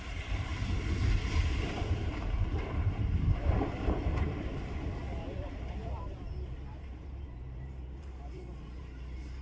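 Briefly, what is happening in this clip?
Excavator's diesel engine running under load as it works at the base of a multi-storey concrete building.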